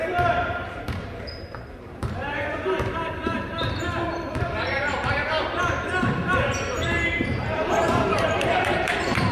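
Basketball bouncing on a hardwood gym floor during play, under the voices of spectators and players in the gym. There is a quick run of sharp bounces near the end.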